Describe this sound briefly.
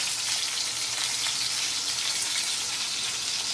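Onions and shallots sizzling steadily in hot oil in a stainless steel pot.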